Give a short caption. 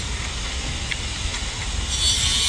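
A person eating with their mouth close to the microphone: slurping and chewing octopus tentacles and noodles, with a few soft smacking clicks. A steady low rumble runs underneath.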